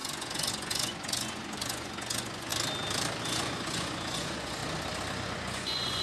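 Mahindra 585 DI tractor's four-cylinder diesel engine running steadily at low revs while the tractor is driven and turned. There is a short high-pitched squeal about five and a half seconds in.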